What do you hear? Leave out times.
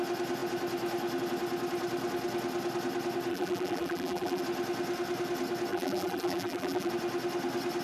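Metal lathe running with a steady whine while a boring bar cuts inside eccentrically chucked steel tubing.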